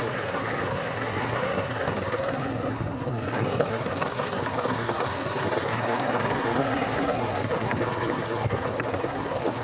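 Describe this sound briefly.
Single-cylinder diesel engine of a two-wheel power tiller running steadily under load while it drives a rotary tiller through dry soil.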